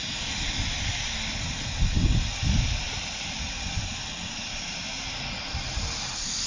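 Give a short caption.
Compressed-air paint spray gun spraying in passes.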